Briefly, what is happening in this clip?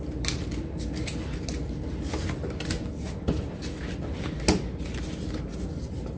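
A foil booster pack crinkling as it is handled and opened.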